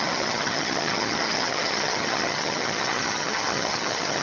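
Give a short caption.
Shallow forest stream rushing and splashing over rocks, a steady hiss of running water.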